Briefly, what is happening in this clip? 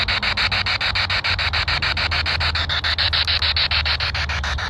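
Handheld spirit box radio sweeping the FM band, giving a steady rush of choppy radio static.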